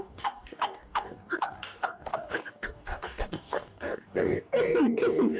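A person laughing hard in short repeated bursts, about three a second, each with a quick drop in pitch.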